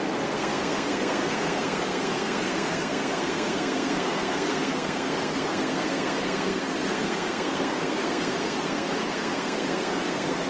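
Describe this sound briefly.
Steady, unchanging roar of a stalled subway train standing at a station platform.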